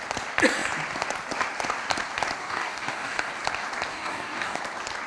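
Audience applauding, a dense patter of many hands clapping, with one brief louder sound about half a second in.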